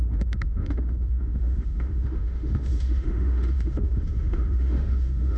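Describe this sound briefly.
Steady low rumble of wind buffeting a rider-mounted camera's microphone and mountain-bike tyres running over a dirt trail, with scattered short clicks and rattles.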